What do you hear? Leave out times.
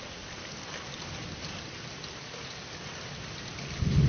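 Thunder rumbling over steady rain in a squall-line thunderstorm.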